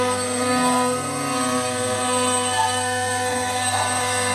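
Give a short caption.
Small CNC engraver's spindle and end mill cutting a circular recess in a metal plate.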